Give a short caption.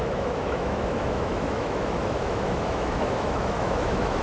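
Steady wind noise, an even low rushing rumble with no pitch or rhythm.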